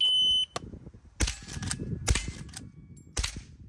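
A shot timer's start beep, one steady high tone lasting about half a second, then a Henry H001 .22 rimfire lever-action rifle fires three shots about a second apart, the lever being worked between them.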